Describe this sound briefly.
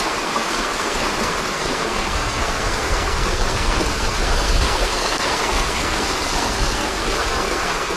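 Rushing water of a small, fast-flowing stream: a strong current giving a steady, even rush.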